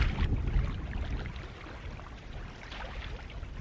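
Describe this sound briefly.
Wind buffeting the microphone, with gusts rising and falling, and intermittent splashing of shallow water as a person wades in gumboots.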